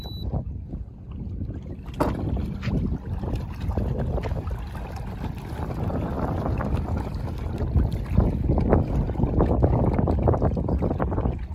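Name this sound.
wind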